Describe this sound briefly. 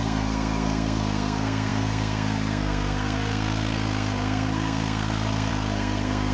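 New Holland 3630 tractor's three-cylinder diesel engine working under heavy load as it pulls an implement through the soil.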